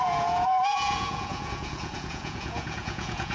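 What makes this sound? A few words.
steam whistle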